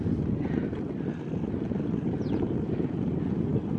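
Steady low rumble of wind buffeting the microphone of a camera on a moving bicycle, with two faint high chirps about halfway through.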